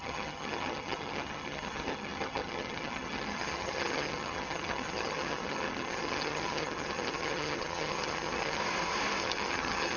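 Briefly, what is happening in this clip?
Sport Mod race car's engine running at a steady, moderate speed, heard from inside the cockpit, with the car's body and chassis rattling over the dirt track.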